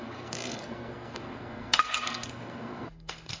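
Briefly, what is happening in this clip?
A cordless impact wrench hammers in two short bursts on the pressure screw of an underdrive pulley remover fitted to an LS engine's crank pulley.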